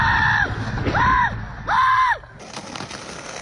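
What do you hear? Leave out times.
A young man screaming on a fast amusement ride: long sustained screams.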